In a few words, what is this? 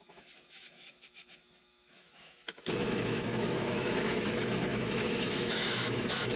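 drill press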